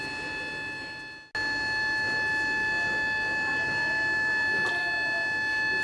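A steady high-pitched machine whine with several overtones over a low rumble. It fades out about one and a half seconds in and comes back abruptly. There is a faint knock near the end.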